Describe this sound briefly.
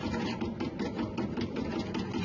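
Electric chip-slicing machine with a 180-watt motor and a wavy-cut blade running steadily.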